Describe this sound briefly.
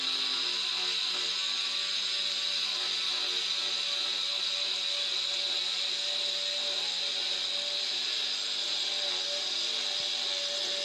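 Handheld angle grinder with a cutting disc running and cutting into a polished granite countertop slab.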